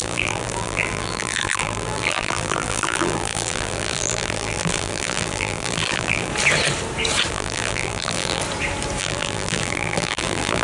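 Metal spoon stirring wet wonton filling of ground pork, raw egg and shredded vegetables in a metal bowl: irregular squelches and light clinks of the spoon against the bowl.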